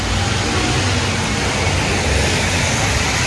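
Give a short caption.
Street traffic on a wet road.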